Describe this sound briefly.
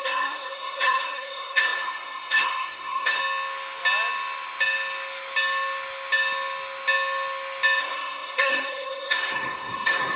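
Standing steam locomotive with steam up.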